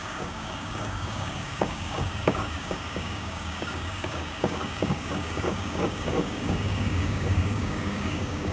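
A 2000 W electric heat gun blows a steady hiss of hot air at old paint on a wooden window sill. A paint scraper makes a run of short scrapes and clicks in the middle as it lifts the softened paint.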